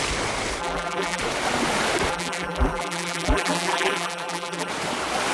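Steady rushing of water, with two soft low thumps about two and a half seconds in.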